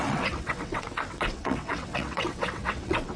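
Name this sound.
cat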